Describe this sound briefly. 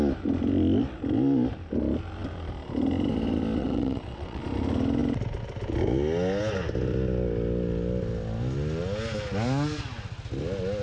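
Enduro dirt bike engine revving hard in repeated bursts.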